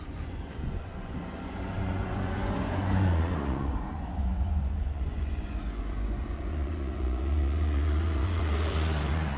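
Car engine and road noise heard from inside the moving car: a steady low rumble that swells to a peak about three seconds in, then runs on evenly.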